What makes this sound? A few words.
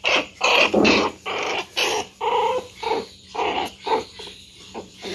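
dog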